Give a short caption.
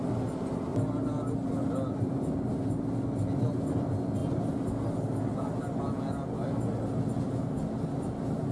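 Cabin noise of a Hino RK8 coach cruising at speed: a steady drone of its diesel engine with tyre and road rumble, and a low hum that holds one pitch.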